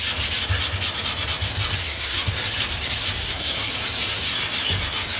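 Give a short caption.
A 100-micron diamond resin groomer rubbed back and forth on a wet 50-micron diamond resin sharpening plate, a gritty grinding in many repeated strokes. The groomer is cleaning embedded knife metal out of the plate's surface.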